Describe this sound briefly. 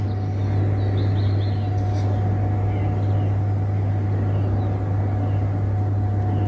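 Steady low hum with a faint high tone and a few faint chirps.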